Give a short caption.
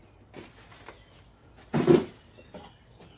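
Kitchen handling sounds as raw chicken tenderloins are laid into a slow cooker.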